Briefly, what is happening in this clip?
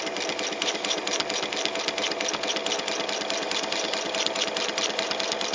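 Janome Memory Craft 6600 domestic sewing machine running steadily, its needle stitching fast through a quilt sandwich as the quilt is guided along a ruler.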